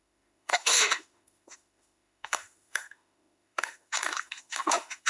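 A run of irregularly spaced sharp clicks and short crackling bursts. The first, about half a second in, is the longest.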